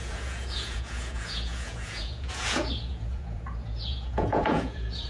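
Cloth rag rubbing denatured alcohol across a wenge end-grain cutting board in faint, scattered strokes. A few short knocks and rustles come about four and a half seconds in as the rag and the metal alcohol can are handled.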